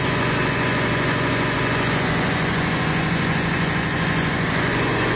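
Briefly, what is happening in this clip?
Steady drone of a ship's engine room, from running auxiliary machinery such as the generators and pumps, while the main engine stands stopped with its crankcase open. The hum holds a few steady tones that shift slightly now and then.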